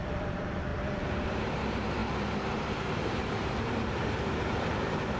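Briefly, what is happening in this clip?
A convoy of New Holland combine harvesters driving along a road, their diesel engines running steadily under a haze of mechanical and tyre noise.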